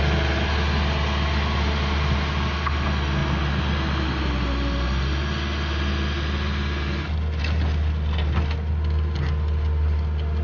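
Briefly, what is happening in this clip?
Cat 308 mini excavator's diesel engine running steadily under load. Its hydraulic whine shifts and steps in pitch as it works.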